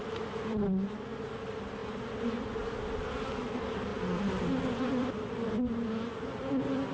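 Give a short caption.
Honey bees buzzing in a steady, wavering drone over an opened hive as frames are lifted out.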